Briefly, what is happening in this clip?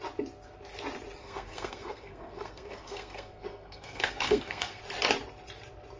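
Crunching of a potato crisp being chewed, a run of small sharp cracks.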